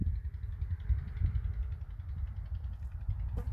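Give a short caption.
Low, uneven rumble of travelling along a sandy dirt track: vehicle and wind noise.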